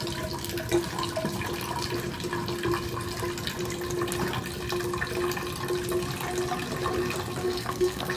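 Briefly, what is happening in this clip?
Water running steadily from a hose into a clear plastic meandering river flow model at a constant low flow of 1.65 litres per minute.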